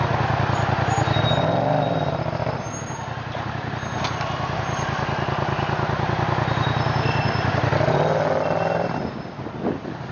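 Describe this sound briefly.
Yamaha MT-07's parallel-twin engine through a loud Tiger full exhaust system with decat headers, running at low speed in traffic. It holds a steady low note, broken by several short throttle blips.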